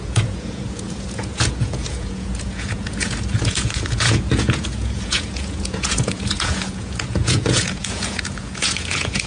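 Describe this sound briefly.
Slime being pressed, stretched and squeezed by hand, with irregular crackling, popping and tearing as it pulls apart and is worked, over a faint steady hum.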